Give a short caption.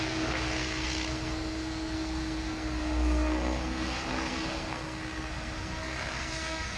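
SAB Goblin 700 electric RC helicopter flying at a distance: a steady whine from its rotor and motor, shifting slightly in pitch.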